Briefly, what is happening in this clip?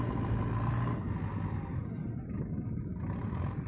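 JCB backhoe loader's diesel engine running steadily under load as its front bucket pushes into a pile of soil.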